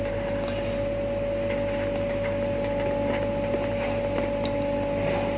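Ballpoint pen writing on lined notebook paper: faint, irregular scratching strokes, over a steady low hum.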